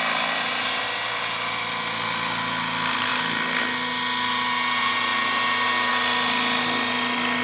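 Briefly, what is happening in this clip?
Align T-Rex 600 radio-controlled helicopter in flight: a steady whine of its motor and rotor blades that swells and eases several times as it manoeuvres nearer and farther.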